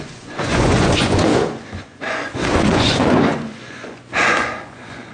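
A man's wordless angry grunts and shouts, with thuds and swishes of clothing as he flings laundry about, in four bursts about a second apart.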